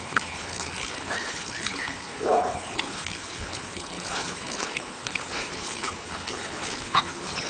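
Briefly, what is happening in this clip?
Two seven-week-old Appenzeller Sennenhund puppies play-fighting in grass: faint rustling and scattered clicks from their mouthing and pawing.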